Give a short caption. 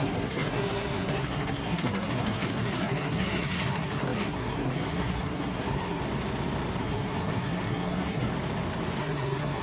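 Heavy tow truck's diesel engine running steadily, a constant low drone with a haze of mechanical and road noise.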